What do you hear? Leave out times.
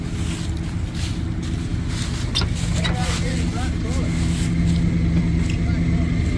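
A vehicle engine idling steadily.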